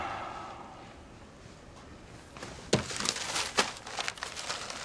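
A soft thump at the start, then, from about halfway, quiet rustling of paper with small clicks and knocks as a letter is handled on a desk.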